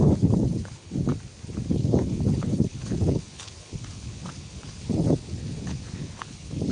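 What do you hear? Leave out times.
Footsteps on a dry dirt hiking trail, walking downhill, with irregular low rumbling gusts on the microphone.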